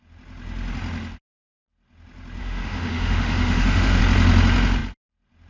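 Motor noise of a toy wheel loader working its bucket and driving, in three bursts that each swell up and cut off abruptly, the middle one longest and loudest.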